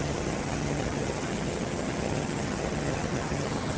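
Steady rush of a waterfall pouring into a river pool, an even roar of falling water.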